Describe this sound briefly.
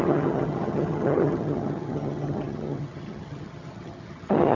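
Thunder.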